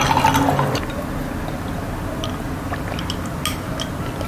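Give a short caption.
Drink poured from a bottle into a wine glass.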